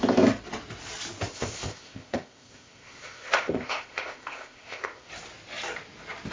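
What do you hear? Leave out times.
Unpacking by hand: cardboard box flaps and a cloth-bagged welding helmet being handled and set down on a perforated steel table. Irregular rustling of card and fabric with scattered knocks and taps.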